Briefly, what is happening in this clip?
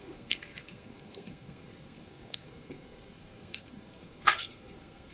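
Soft scratching and crackling from a thin feather-tipped ear wand being twirled inside the ear canal, picked up by a small microphone held right against the ear.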